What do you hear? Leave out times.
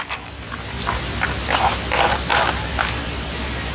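A plastic toy truck in a mesh net bag being handled and turned over: rustling, crinkling and scattered plastic clicks.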